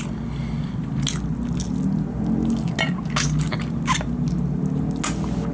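Close-up chewing of barbecued chicken: wet mouth clicks and smacks at irregular intervals, with one sharper click about five seconds in, over a steady low hum.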